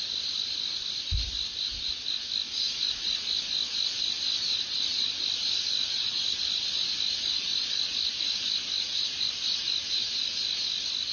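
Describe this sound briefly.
Crickets trilling steadily in a fast, even pulsing chorus.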